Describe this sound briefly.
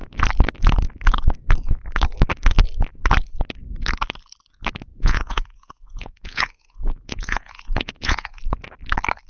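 Intense ASMR 'ear eating' mouth sounds made right against a binaural microphone: rapid, dense tongue and lip clicks with low thumps. They break off briefly a few times.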